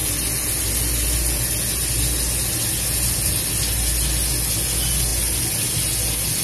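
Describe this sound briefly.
Steady hiss with a low hum underneath, even throughout with no distinct sounds standing out.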